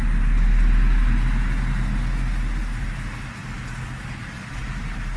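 Outdoor background noise: a deep rumble that swells about half a second in and then fades over the next few seconds, over a steady hiss.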